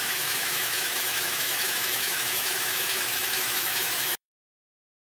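Small geared DC motor running steadily, driving the plastic gears and legs of a 3D-printed walking robot, with a dense, even whirring hiss. It cuts off suddenly about four seconds in.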